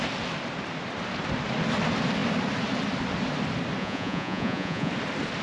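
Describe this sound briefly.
Small waves breaking and washing over a pebble beach, with wind buffeting the microphone.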